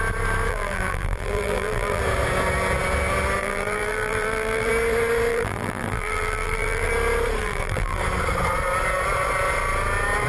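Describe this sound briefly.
Shifter kart's two-stroke engine at racing speed, heard on board: its pitch climbs repeatedly as it revs through the gears and drops sharply at each shift or lift for a corner.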